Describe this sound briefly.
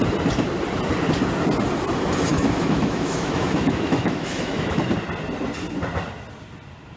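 Seibu 20000 series electric commuter train running past, wheels clattering over rail joints.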